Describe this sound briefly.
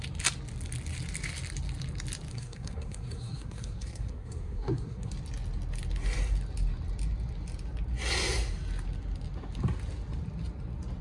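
Thin plastic packaging crinkling and rustling in uneven bursts as a boxed 1:6 scale action figure and its parts are handled, with a couple of sharp plastic clicks.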